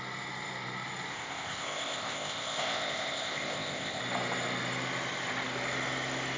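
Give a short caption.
Diesel engine of a Case 770 EX backhoe loader revving up and working hard under load as the machine pushes its front bucket into a pile of soil.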